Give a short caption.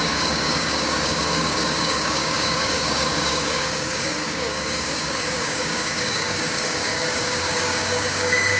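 Sawmill saw running steadily, an even machine hum and hiss that shifts briefly in level a few times.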